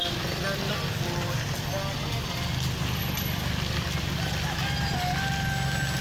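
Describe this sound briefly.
Road traffic in a slow queue: car engines running in a steady low rumble as vehicles creep past.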